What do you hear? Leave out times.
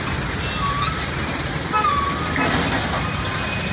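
Mixed road traffic: engines running low and steady.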